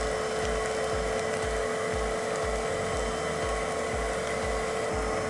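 A wet/dry shop vac runs steadily with a high-pitched whine as it sucks the air out of a vacuum storage bag packed with popcorn. A low pulse repeats about twice a second underneath.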